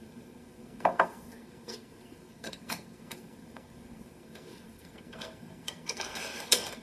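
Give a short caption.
Coffee being prepared with a stainless steel hand coffee grinder: scattered small clicks and knocks.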